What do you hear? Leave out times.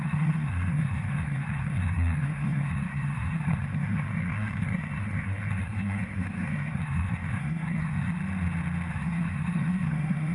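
Multirotor hexacopter's electric motors and propellers whirring, heard close up from on board, the pitch of the hum rising and falling as the throttle changes in flight.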